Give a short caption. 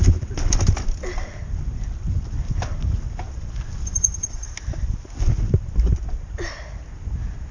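A mountain bike rides over wooden boardwalk planks and a dirt trail: wind rumble on a helmet-mounted mic, tyre noise and frequent knocks and rattles of the bike over bumps. Short high-pitched squeals come in a few times.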